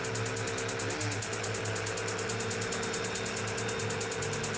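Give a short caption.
Lexmoto Michigan 125cc motorcycle's four-stroke engine running steadily under way, heard from a camera mounted on the bike.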